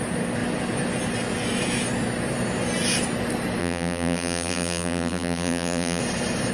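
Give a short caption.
Electric nail drill (e-file) running at a steady speed with a steady hum, its bit filing and shaping an acrylic nail.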